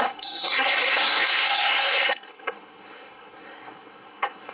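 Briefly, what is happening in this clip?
A cordless power driver with an 8 mm socket on a long extension spins out screws on a plastic airbox lid, in two bursts of whirring with a steady high whine.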